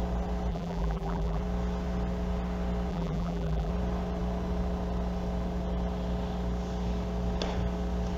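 Room tone: a steady hum made of several fixed tones over a faint hiss, with one faint click about seven seconds in.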